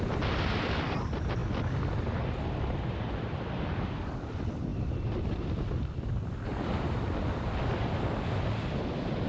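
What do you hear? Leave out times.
Wind buffeting a GoPro Hero 7 Black's microphone on a fast downhill ski run at about 25 mph, a loud, steady rumble.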